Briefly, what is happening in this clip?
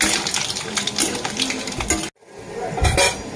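A metal spatula stirs and scrapes in an aluminium kadai as panch phoron, bay leaves and dried red chillies fry in hot oil, with dense crackling and clinking.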